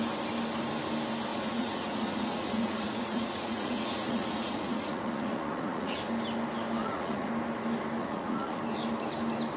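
Steady background hum and hiss. The high hiss drops away a little over four and a half seconds in, and after that there are a few faint short chirps and clicks.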